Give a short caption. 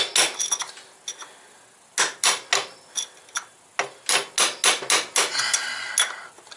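Hammer tapping a punch against the front sprocket's lock washer to bend its tab over onto the nut.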